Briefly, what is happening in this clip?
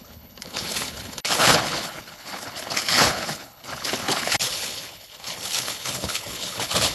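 Palm fronds rustling and crackling in irregular bursts as they are handled and laid into a palm-leaf thatch.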